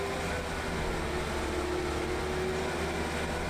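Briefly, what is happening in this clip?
ATAC-V Patrol's diesel engine running steadily under load with a constant whine.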